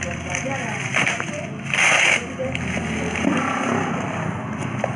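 Plastic bubble wrap crinkling and rustling as it is cut and pulled off a small cardboard box, with a louder tearing burst about two seconds in and a few sharp clicks.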